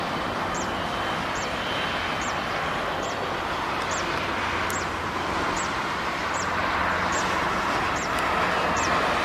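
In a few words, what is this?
jet aircraft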